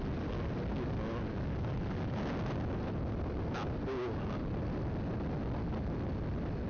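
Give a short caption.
Wind rushing over the microphone of a camera on a moving motorcycle, loud and steady, with the motorcycle's engine running underneath.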